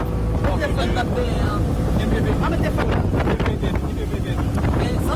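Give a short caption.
Motorboat engine running steadily at speed, a loud low hum, with wind buffeting the microphone. Voices are heard over it.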